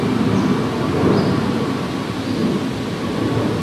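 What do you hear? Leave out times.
Steady low rumble of background noise with no speech, with a few faint short high chirps now and then.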